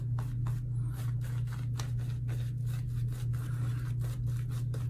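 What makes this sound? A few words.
shaving brush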